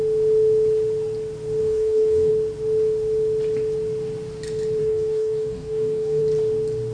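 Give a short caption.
A quartz crystal singing bowl sounding one sustained, nearly pure tone that pulses slowly louder and softer, with a faint low hum beneath it.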